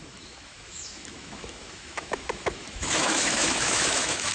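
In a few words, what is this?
rustling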